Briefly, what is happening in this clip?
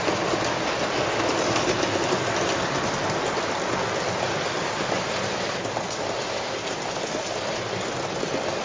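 Model train running along the layout track.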